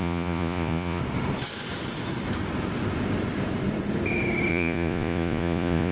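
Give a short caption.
British Rail Class 31 diesel locomotive idling steadily at the platform.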